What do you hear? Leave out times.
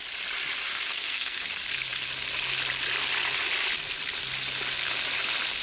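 Fish steaks frying in hot oil in a wok, a loud, even sizzle.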